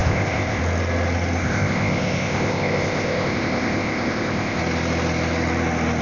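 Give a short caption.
Valtra A750 tractor's diesel engine running steadily under load while pulling a seed planter, a continuous low drone.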